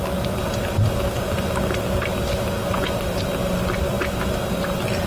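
Kitten suckling milk from a bottle nipple, a run of small wet clicks and smacks, with one soft low bump about half a second in.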